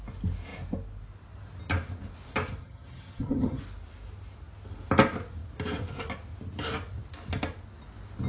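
Serrated knife cutting through cheese and knocking on a wooden cutting board, then small cheese cubes being scooped up by hand and dropped into a ceramic bowl. The sound is a series of irregular knocks and scrapes, with the sharpest knock about five seconds in.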